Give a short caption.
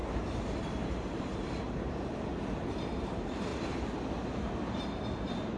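Kawasaki R68A subway train pulling out of the station.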